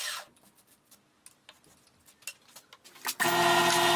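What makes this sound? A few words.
milling machine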